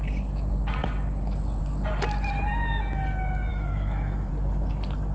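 A rooster crowing once, a long call of about two seconds that falls gently in pitch, starting about two seconds in, over a steady low hum. A sharp click sounds about a second in.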